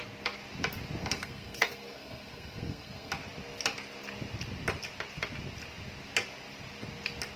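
Metal spoon and fork clinking and scraping on a ceramic plate of pasta, in irregular sharp clicks, with close-miked chewing between them.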